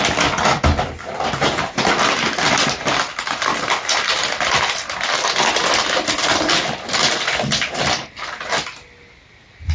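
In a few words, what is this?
wrapping paper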